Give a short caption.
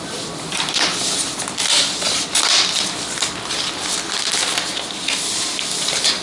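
Thin plastic wrap being peeled and handled around a laptop.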